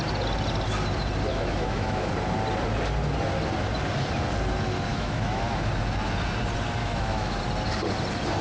Plateia Neou Frouriou, Corfu, Greece - New Fortress Square - Πλατεία Νέου Φρουρίου
People are talking. The sound of a vacuum cleaner coming from a nearby bar. The square is situated next to Xenofontos street.